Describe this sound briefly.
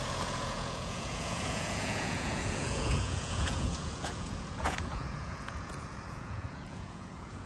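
Road traffic: a motor vehicle's engine rumbling steadily.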